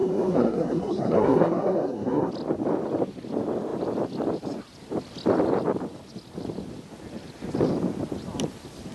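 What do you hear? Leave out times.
Wind buffeting the camera microphone in irregular gusts.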